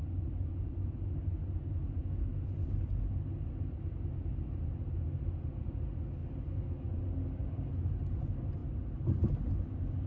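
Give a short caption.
Road noise of a car driving: a steady low rumble of tyres on the road.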